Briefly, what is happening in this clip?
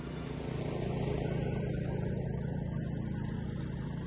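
Walk-behind gasoline lawn mower engine running steadily while cutting grass.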